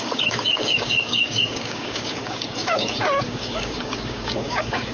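Newborn puppies squeaking and whimpering while they nurse: a quick run of short high squeaks in the first two seconds, then two longer wavering whines about three seconds in, with a few sharp clicks.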